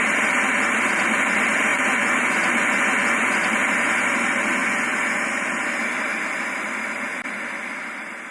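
Analogue TV static: a steady hiss of white noise that starts abruptly and slowly fades out over the last few seconds.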